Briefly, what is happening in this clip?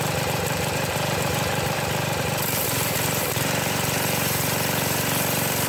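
Briggs & Stratton 190cc single-cylinder engine on a pressure washer running steadily at lowered RPM with some choke on, a little shaky. The owner blames the rough running on a defective HIPA aftermarket carburetor.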